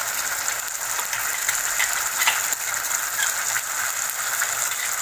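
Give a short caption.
Chopped onions, curry leaves and freshly added red masala paste sizzling steadily in hot ghee in a kadai, with a few faint clicks.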